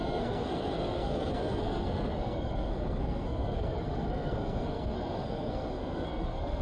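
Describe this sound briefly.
Ocean surf churning and washing steadily in whitewater, mixed with wind noise on the microphone.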